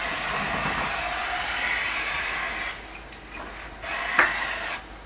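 Aerosol can of silicone spray hissing steadily for about three seconds, then stopping, as the tyre is lubricated so the stiff bead will slip onto the rim. A light knock and a couple of clicks come near the end.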